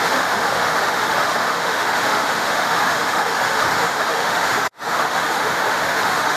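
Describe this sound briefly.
River water rushing steadily, an even hiss of flowing water.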